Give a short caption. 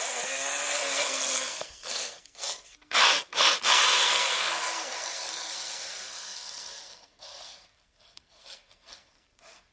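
Electric RC snowmobile's 540 motor and gear drive whining, its pitch rising and falling with the throttle.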